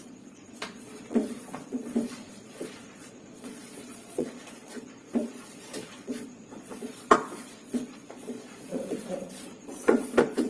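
Kitchen handling sounds while mashed potato filling is worked in a metal pan: scattered knocks and clinks against the pan, the sharpest about six and a half seconds in, with a quick cluster near the end. Short low whining sounds come between them.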